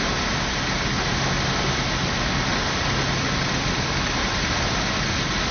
Chatsworth, UK - Emperor Fountain ...
Emperor Fountain ... Chatsworth House ... gravity fed fountain ... the column moves in even the slightest breeze so the plume falls on rocks at the base ... or open water ... or both ... lavalier mics clipped to sandwich box ... voices ... background noises ...